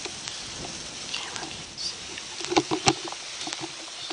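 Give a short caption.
Irregular rustling and crunching of dry leaves and brush.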